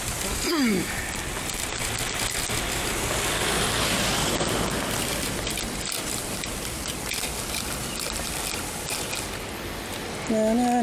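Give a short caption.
Riding a bicycle along a paved path: scattered clicks and knocks, likely the bike and camera mount rattling over bumps, over a steady wind and road noise.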